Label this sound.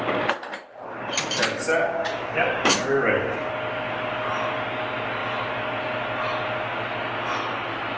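fan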